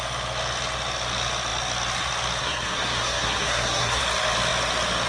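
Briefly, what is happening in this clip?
Kubota M6040SU tractor's diesel engine running steadily under load while pulling a plough through dry soil.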